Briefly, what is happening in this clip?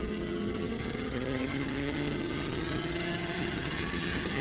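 Suzuki GSX-R1000 inline-four sportbike accelerating hard, its engine note climbing through the gears.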